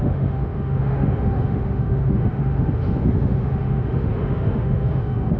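Steady low engine drone with a faint steady hum above it, from a large container ship's machinery as it steams out of the harbour.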